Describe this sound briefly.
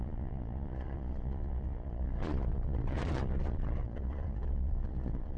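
Loud, continuous rush of wind and blowing snow buffeting a dash camera's microphone.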